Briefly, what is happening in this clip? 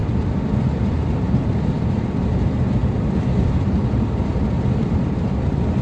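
Diesel locomotive engine working hard under load, a steady low rumble that grows slightly louder.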